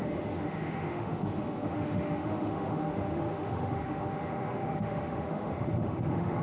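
Boat motor running steadily, a constant hum of several stacked tones.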